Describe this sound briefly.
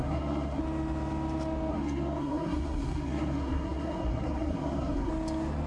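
Hitachi long-reach excavator heard from the cab: the diesel engine runs steadily under load with a steady hydraulic whine as the bucket digs and lifts mud.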